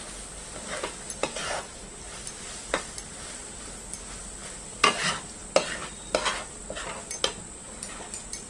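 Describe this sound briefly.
Metal spatula scraping and knocking against a non-stick kadai as noodles are stirred and tossed, in irregular clusters of strokes with pauses between, over a faint steady sizzle from the pan. A thin steady high tone sits underneath.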